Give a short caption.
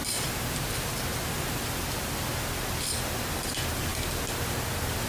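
A few faint, scattered metal clicks and ticks from a dial caliper and a pair of spring-type lathe calipers being handled and set against each other, with a low steady hum underneath.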